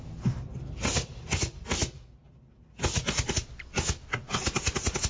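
Pneumatic carpet stapler, run off an air compressor hose, firing staples into stair carpet with sharp snapping shots. A few spaced shots come first, then a short pause, then a rapid run of shots about five or six a second.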